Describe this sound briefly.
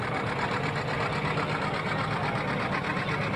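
Pro stock pulling tractor's diesel engine running steadily at low speed with a fast, even pulse.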